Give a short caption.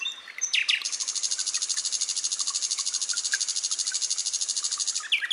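Common nightingale singing.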